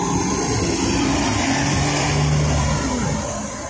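City transit bus passing close by and pulling away, its engine loudest about two and a half seconds in, then fading as it drives off.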